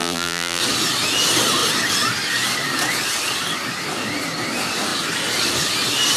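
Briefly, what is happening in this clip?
Several slot cars running on a multi-lane track: a continuous high electric-motor whine and hiss from the cars.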